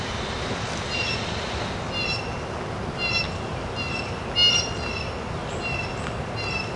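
An animal's short, high-pitched call, repeated a little more than once a second from about a second in, over faint steady background noise.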